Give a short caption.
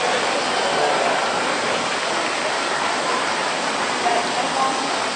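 Steady, even hiss of station platform ambience, with no rise or fall in level.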